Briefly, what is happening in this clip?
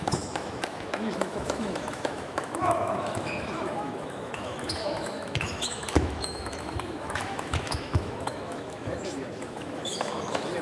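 Table tennis balls clicking sharply and irregularly off paddles and tables, from the match and neighbouring tables, over a background of many voices talking in a large sports hall.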